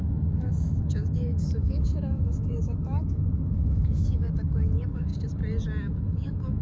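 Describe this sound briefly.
Loud, steady low rumble of a car driving at highway speed, heard from inside the car, with indistinct voices faintly over it.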